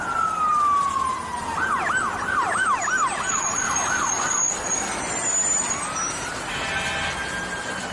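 Emergency vehicle siren: a wail falling in pitch, then a fast up-and-down yelp for about three seconds, then a rising wail that holds and begins to fall again near the end, with a brief steady blare about six and a half seconds in.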